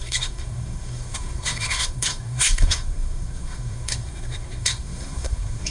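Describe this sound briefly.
Hands handling a small printed circuit board and pressing it down on a work mat.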